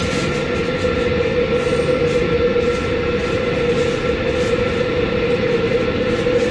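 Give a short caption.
Busan Metro 2000-series electric train's IGBT VVVF inverter and traction motors whining as the train pulls out of the station.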